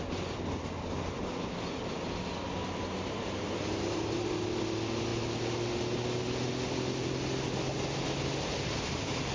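Yamaha XSR900's 850 cc inline-three engine pulling steadily while riding, under a constant rush of wind and road noise. The engine note rises slowly from about three and a half seconds in.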